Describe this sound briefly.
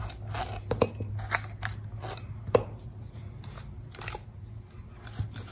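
A Briggs and Stratton double-barrel carburetor being worked off its intake manifold by hand: small metal parts rattle and click.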